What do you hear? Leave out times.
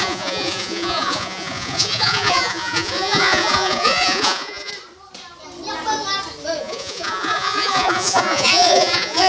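Many children's voices talking and calling out at once, a classroom hubbub.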